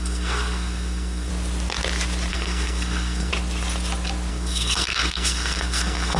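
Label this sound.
gym chalk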